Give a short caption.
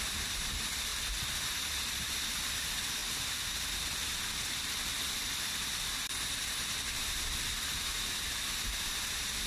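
Small waterfall splashing down a rock face: a steady, even rush of falling water with a low rumble underneath.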